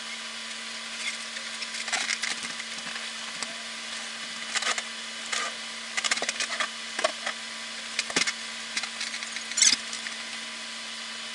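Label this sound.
recording noise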